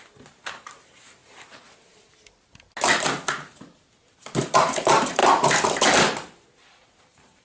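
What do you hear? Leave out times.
Plastic Speed Stacks sport-stacking cups clattering on a stacking mat as they are stacked up and down at speed.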